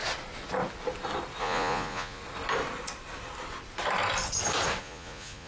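A few light knocks and scrapes of metal tools and a small metal workpiece being handled on a workbench, with a longer scraping run about three and a half seconds in.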